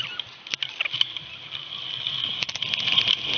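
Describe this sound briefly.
Bicycle riding noise played back at double speed.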